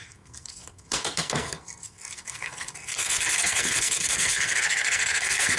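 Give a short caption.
Hand sanding of weathered wooden lantern parts with sandpaper: long runs of rasping strokes that stop briefly a few times.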